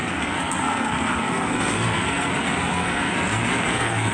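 Truck and other vehicle engines idling, a steady engine drone with a low hum that swells briefly now and then.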